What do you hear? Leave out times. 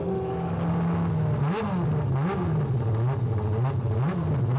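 Historic Formula 1 car engines idling and being revved with short, sharp throttle blips.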